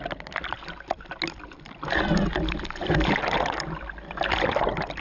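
Sea water sloshing and splashing around the camera at the surface, with sharp clicks and knocks and louder rushes of water about two seconds in and again near the end.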